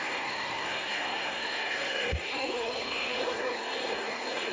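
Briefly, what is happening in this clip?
Small vacuum cleaner switched on and running steadily with a thin high whine while its nozzle is drawn over a cat's coat to pick up loose fur.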